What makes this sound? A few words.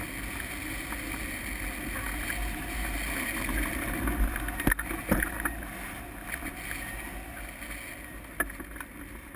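wind noise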